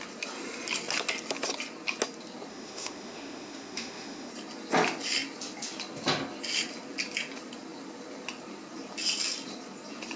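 A litter of Ragdoll kittens scrambling about on a tile floor, with scattered sharp clicks and light clinks. The loudest two clicks come about one and two seconds in, and softer scrapes and rustles follow later.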